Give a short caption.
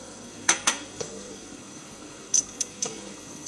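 Porcelain espresso cup, saucer and metal teaspoon clinking on a stone bar counter.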